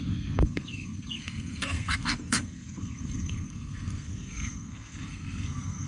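Birds giving short falling chirps over a steady high insect trill. One sharp knock comes under half a second in, and a quick run of three or four knocks follows a little later.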